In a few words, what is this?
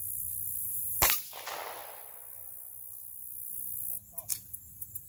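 pistol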